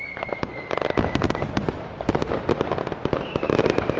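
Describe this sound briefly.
Fireworks display.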